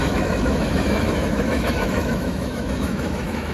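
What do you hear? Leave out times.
Freight train of covered hopper cars rolling past close by.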